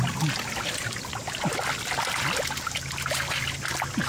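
Shallow water trickling and splashing, with many small irregular splashes and drips.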